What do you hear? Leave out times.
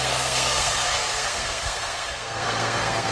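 Snowmobile engine running steadily as the machine drives over snow, its note rising slightly and holding.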